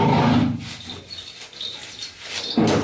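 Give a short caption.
A domestic cat giving several drawn-out meows while it is being soaped and washed.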